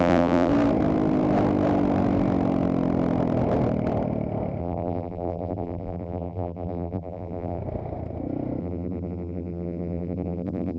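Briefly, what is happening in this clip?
Geon Dakar GNS300 300 cc enduro motorcycle engine under throttle while riding.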